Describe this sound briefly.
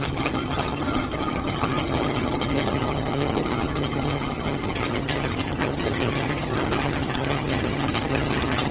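Tractor engine running steadily while powering a trenching machine that is cutting a pipeline trench, with a dense mechanical clatter over the engine note.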